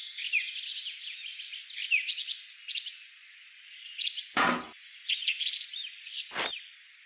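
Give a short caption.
Small birds chirping and trilling throughout, broken by about five sharp taps and knocks as small model parts and a tin bucket are set down on a table.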